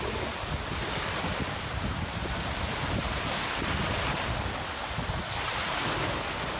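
Waves breaking and washing around in shallow surf, with wind buffeting the microphone.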